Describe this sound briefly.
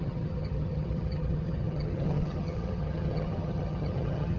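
Semi-truck diesel engine running with a steady low rumble, heard from inside the cab as the truck moves off.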